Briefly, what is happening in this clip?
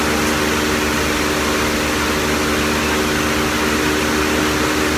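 Steady machine hum with a few fixed tones over an even hiss, unchanging throughout.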